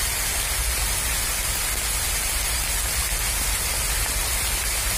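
Steady light rain: an even hiss with a few faint, scattered drop ticks.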